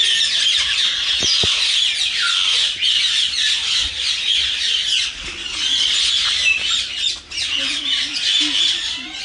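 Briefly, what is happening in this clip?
Common myna calling nonstop in a long run of harsh, rapid squawking chatter.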